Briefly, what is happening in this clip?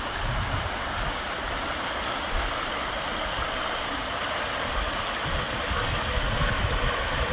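Steady rush of running water from a forest stream and waterfall, with an uneven low rumble beneath it.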